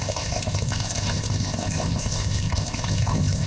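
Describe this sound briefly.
Steady splashing and trickling of water falling into a garden fish pond.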